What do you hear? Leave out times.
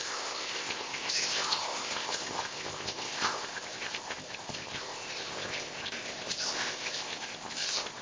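Beef curry sizzling and bubbling in a black iron kadai, stirred and scraped with a metal spatula.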